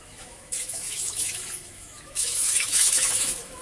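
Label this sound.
water spray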